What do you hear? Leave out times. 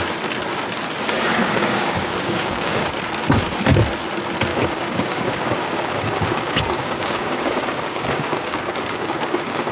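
Rain falling steadily, with about half a dozen sharp single drops or taps standing out above the patter.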